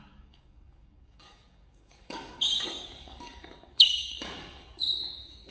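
Badminton doubles rally in a large hall: after a quiet start, five sharp racket hits on the shuttlecock, each followed by a high ring and an echo. The loudest hit comes about four seconds in.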